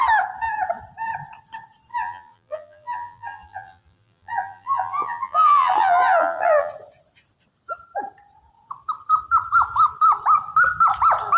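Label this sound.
puppy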